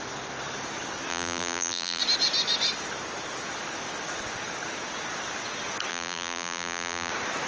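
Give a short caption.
Garden ambience.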